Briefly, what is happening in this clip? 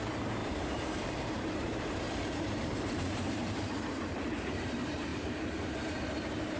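Double-stack intermodal well cars rolling past at speed: a loud, steady rumble of steel wheels on rail, with faint high wavering squeals from the wheels.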